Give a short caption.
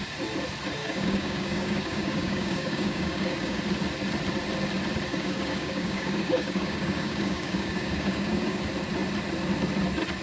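Flashforge Dreamer 3D printer at work: its stepper motors whine in shifting tones as the print head moves back and forth laying down honeycomb infill, over a steady hum.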